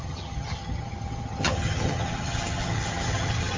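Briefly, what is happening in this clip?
Plastic crates and stall fittings being handled and set down on a counter: scattered knocks and clatters.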